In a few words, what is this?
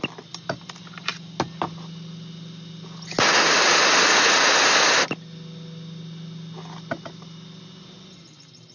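gas torch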